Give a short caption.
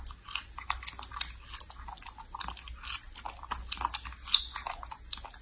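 A baby macaque biting into and chewing fresh strawberries, a steady run of small chewing clicks and smacks.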